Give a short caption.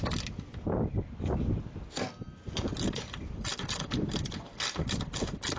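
Hand socket ratchet clicking as a bracket bolt on the radiator support is loosened. A few scattered clicks and knocks come first.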